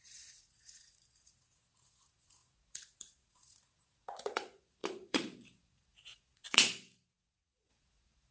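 Hollow plastic capsule halves knocked a few times while small foam beads are shaken out of them, with a light rustle and a few small clicks first. The loudest knock comes near the end of the activity.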